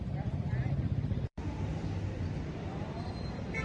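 Busy street ambience: a steady rumble of traffic and vehicle engines with people talking in the background. The sound drops out for an instant about one and a half seconds in, and a brief sharp pitched sound comes near the end.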